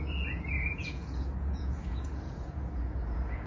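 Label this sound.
bird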